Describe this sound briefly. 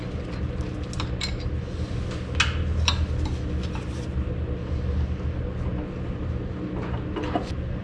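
Scattered metallic clinks and taps of hand tools and steel transmission parts as a tractor transmission is taken apart.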